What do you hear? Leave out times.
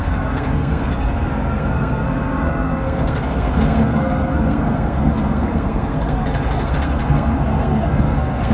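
Scania N94UD OmniDekka double-decker bus under way, heard from inside: a steady engine drone with road noise and a faint whine, broken by a couple of brief knocks from the body.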